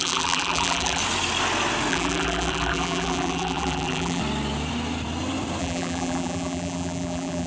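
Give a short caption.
Mitsubishi truck's diesel engine labouring as the truck crawls along a rutted dirt road and passes close by, its pitch rising and falling several times as it pulls through the ruts.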